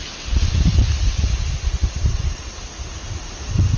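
Wind buffeting the microphone: an uneven low rumble that gusts up about half a second in and runs on in waves, with a faint hiss of moving air and leaves above it.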